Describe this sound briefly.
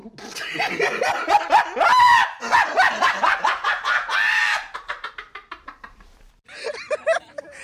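A group of people laughing together, with overlapping voices.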